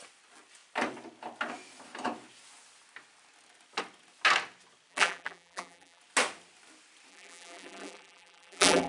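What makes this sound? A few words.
car bonnet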